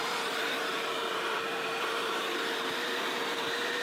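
Milwaukee M18 cordless vacuum running steadily under suction: a constant motor whine over the rush of air through the hose.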